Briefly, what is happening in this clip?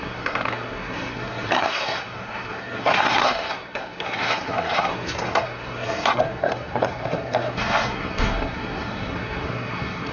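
Sharp clicks, taps and clatter of plastic and metal parts being handled and screwed together: a broom handle threaded into its head and a paint roller frame fitted to its handle, knocking against a wooden floor.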